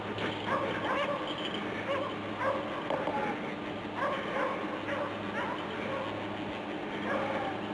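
A Belgian Tervuren avalanche search dog barking and whining in short, repeated calls, the way a rescue dog signals a find in the snow.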